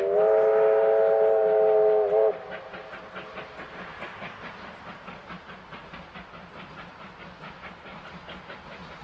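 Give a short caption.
Three Victorian Railways steam locomotives heading a train together, approaching with rapid rhythmic exhaust beats.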